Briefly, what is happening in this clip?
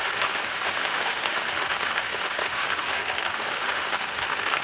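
Heavy rain falling steadily on a river surface and grassy bank, an even hiss.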